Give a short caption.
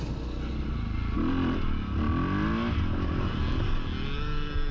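Off-road motorcycle engine revving up and down under changing throttle, with knocks and clatter along the way.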